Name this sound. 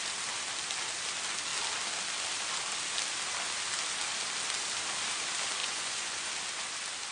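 rain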